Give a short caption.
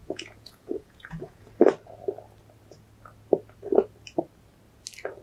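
Close-miked chewing: a person eating sweets, with many short, wet mouth clicks and smacks at irregular intervals.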